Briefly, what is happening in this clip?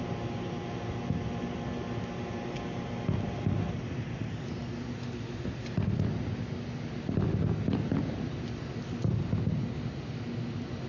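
Distant fireworks booming at irregular intervals, some as single dull thumps and some in quick clusters of two or three, over a steady background hum.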